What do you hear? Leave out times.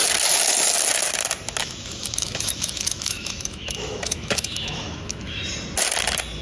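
Glass marbles clattering and clicking against each other and a metal spoon as it is worked through a cup full of them.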